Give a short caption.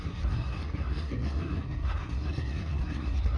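A crow cawing repeatedly, faint, over a steady low rumble.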